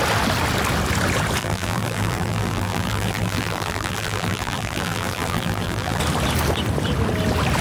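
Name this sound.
sea waves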